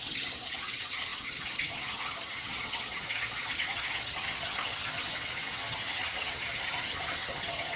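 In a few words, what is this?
bathtub filling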